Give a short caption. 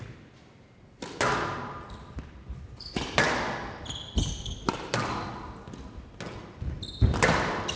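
Squash ball rally.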